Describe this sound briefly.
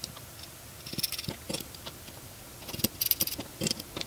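Light metallic clicks and clinks from the small steel parts of a hand-held jig, bolts, wing nuts and plates, as they are fitted and threaded together by hand, coming in four short clusters.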